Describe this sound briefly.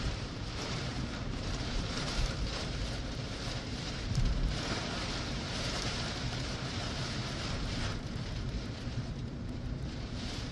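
Heavy rain hitting a car's windshield, heard from inside the moving car, with the steady low rumble of the engine and tyres on the wet road underneath.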